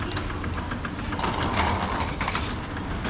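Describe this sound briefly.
Escalator running with a steady low rumble.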